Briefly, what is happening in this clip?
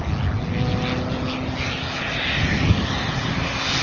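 Two-blade 24x8 propeller of an electric giant-scale P-51D Mustang RC model, driven by a brushless motor with no sound generator, giving a pitched prop tone over a rushing noise. The pitch drops as the plane sweeps past.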